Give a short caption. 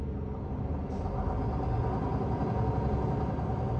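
MAN Lion's City Hybrid bus running on its MAN D2066 10.5-litre straight-six diesel. It idles steadily.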